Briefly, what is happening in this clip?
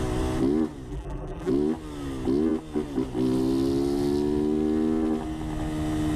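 Honda CG 160 Start single-cylinder engine running without its air filter, ridden hard. The pitch climbs and drops sharply at each gear change, over and over.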